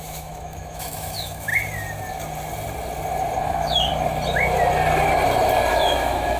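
Young chicks giving scattered short, high peeps with quick pitch slides, about half a dozen in all, over a steady background hiss that swells midway.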